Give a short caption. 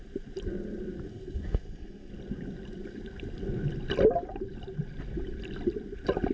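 Muffled water noise recorded underwater.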